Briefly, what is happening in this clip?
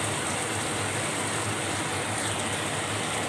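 Broccoli, carrots and chicken simmering in sauce in a pan: a steady bubbling sizzle.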